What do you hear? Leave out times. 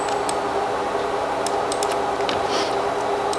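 Scattered computer mouse clicks over a steady low hum.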